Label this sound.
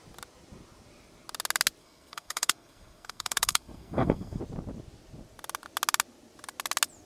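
tool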